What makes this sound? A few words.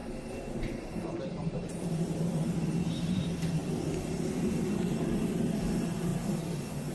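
machinery hum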